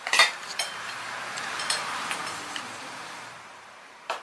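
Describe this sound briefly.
Stainless steel measuring spoon clinking and scraping against stainless steel plates while scooping milk powder: a run of sharp, irregular clinks.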